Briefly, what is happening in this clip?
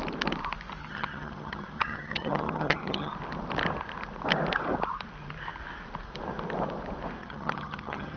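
Bicycle riding over a wet, leaf-strewn paved trail: a continuous rushing noise of tyres on wet pavement and wind on the microphone, with many sharp clicks and knocks as the bike and camera jolt over bumps.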